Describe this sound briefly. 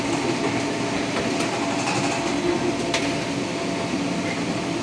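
Cabin sound of a Škoda 32Tr SOR trolleybus in motion: steady electric drive hum and body rattle as it rounds a turn.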